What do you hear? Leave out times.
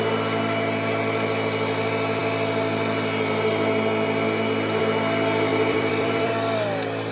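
An engine running at a steady speed.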